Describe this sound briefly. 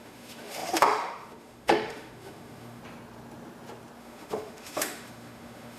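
Irregular clicks and knocks of parts and hands handled against a car door's bare inner sheet-metal shell, about seven in all.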